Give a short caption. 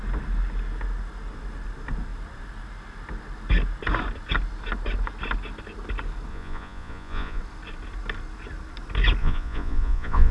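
Water slapping and splashing against the hull of a small radio-controlled sailboat under way, heard from a camera on its deck, over a low wind rumble on the microphone.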